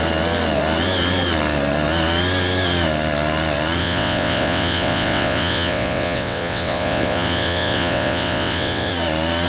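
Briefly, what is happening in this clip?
Small air-cooled two-stroke mini tiller engine running under load as its tines churn soil frozen beneath the surface, its speed rising and falling continually as the blades dig in and free up.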